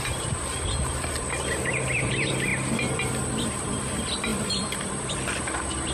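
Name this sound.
bird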